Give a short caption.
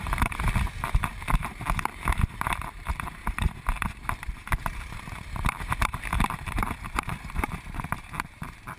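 Handling noise from a GoPro camera strapped to a running dog: a dense, irregular run of knocks and rubbing with wind rushing over the microphone.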